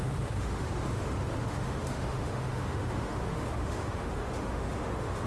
Medellin City Atmosphere Stereo
Ambience o atmosphere from Medellin with cars passing by and the city-noise Stereo. Recorded with Zoom H3-VR.
Atmosphere, City-Sound, Urban, Ambience, City-Noise